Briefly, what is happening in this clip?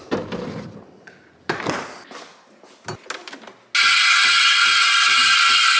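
A Breville espresso machine's steam wand starts with a sudden, loud, steady hiss, steaming milk in a stainless pitcher, with a faint pulsing underneath.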